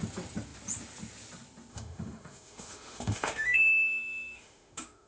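A Samsung WF80F5E0W4W front-loading washing machine winds down from an extremely unbalanced spin, its drum knocking less and less. About three and a half seconds in, the control panel gives a short rising chirp and then a long beep as the spin ends. A single click follows.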